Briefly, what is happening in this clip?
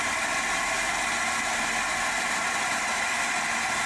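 Steam escaping from a standing LNER A4 Pacific steam locomotive, No. 4498 Sir Nigel Gresley, in a loud, steady hiss.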